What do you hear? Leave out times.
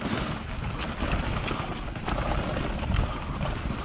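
Mountain bike riding over a rough dirt trail.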